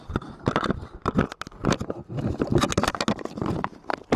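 Camera handling noise: irregular sharp knocks, clicks and scrapes, several a second, as the camera is picked up and moved about with its microphone rubbed and bumped.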